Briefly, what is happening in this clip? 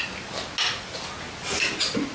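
Spoons and dishes clinking: a string of irregular light clicks and clinks.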